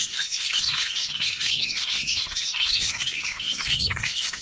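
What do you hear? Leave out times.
A dense, unbroken chorus of many small songbirds chirping and twittering rapidly all at once: a mixed-species bird-lure (suara pikat) recording, played to draw wild birds in.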